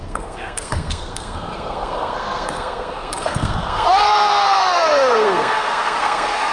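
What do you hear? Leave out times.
Table tennis rally.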